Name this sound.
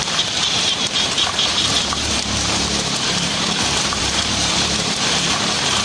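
rain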